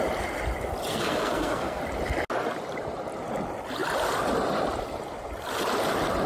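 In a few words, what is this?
ocean waves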